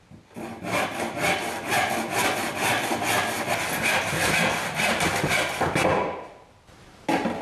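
A handsaw cuts through a hickory board in rapid back-and-forth strokes, about three a second. The sawing starts about half a second in and stops about five and a half seconds in, as the cut is finished.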